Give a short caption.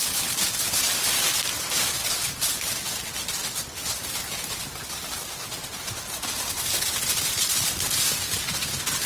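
Footsteps crunching and rustling through dry fallen leaves on the forest floor.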